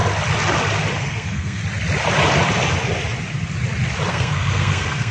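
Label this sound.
ocean waves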